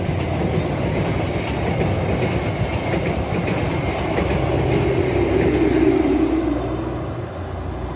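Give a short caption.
Passenger train sounding its horn in several blasts as it approaches.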